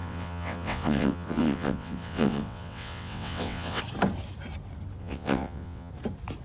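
Plastic fuel-door housing of a Jeep Wrangler JL knocking and clicking against the body and fuel filler neck as it is handled and pressed into place: a string of short, irregular taps and clatters.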